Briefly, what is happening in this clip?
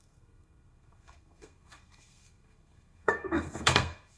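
A metal ladle clinks faintly against a stainless steel pot and soup drips as it is served.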